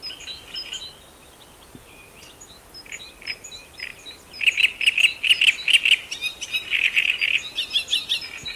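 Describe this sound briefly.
Great reed warbler singing.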